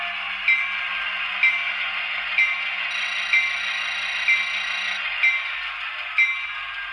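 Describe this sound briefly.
Sound-equipped model diesel locomotive running.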